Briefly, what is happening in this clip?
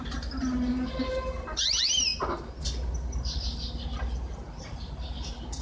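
Caged zebra finches calling.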